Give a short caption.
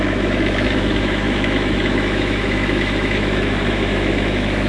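Onan 8000-watt diesel generator running steadily with no load, its output breakers switched off.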